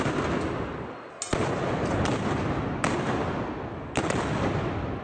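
Black-powder arquebuses (trabucos) firing blanks in a dense volley: a constant rattle of shots and their echoes, with about seven sharper, closer reports standing out.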